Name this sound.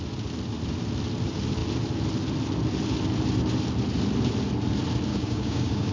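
rain on car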